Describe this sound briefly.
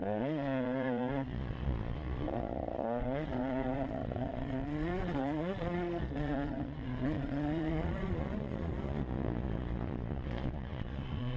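2014 KTM 150 XC two-stroke single engine being ridden hard on a motocross track. Its pitch climbs and falls again and again as the throttle is opened and shut and gears are changed.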